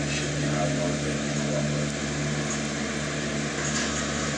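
Steady low mechanical hum with an even background hiss.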